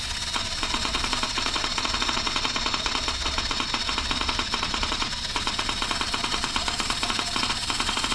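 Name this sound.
dental scanner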